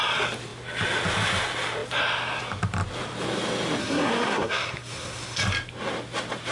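A person blowing through pursed lips onto a false eyelash, several long breathy puffs of air.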